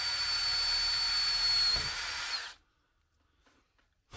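Handheld power drill running steadily with a high whine as it bores a small bleed hole through an engine thermostat's flange, dipping slightly about one and a half seconds in, then winding down and stopping just under two and a half seconds in. A single short knock follows near the end.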